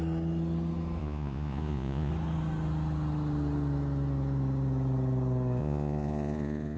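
Nissan Z sports car's V6 engine and exhaust running at a steady low speed, its pitch slowly falling as engine speed eases off.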